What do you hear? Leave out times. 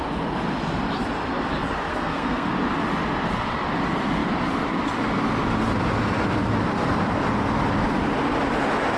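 Road traffic noise.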